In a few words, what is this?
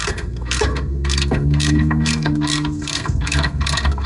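ratchet wrench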